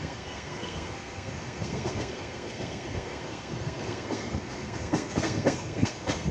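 LHB passenger coach running along the track, a steady rumble of wheels on rail heard from the open doorway, with a quick run of sharp wheel clicks over the track about five seconds in.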